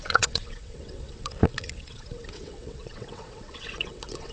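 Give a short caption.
Water sloshing and gurgling around a camera held at and under the surface, with scattered sharp clicks and splashes as a swimming dog paddles close by.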